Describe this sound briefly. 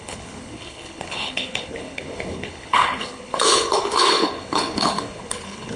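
A spice container of dried oregano being shaken and tapped over chicken slices on a plate: faint rattling.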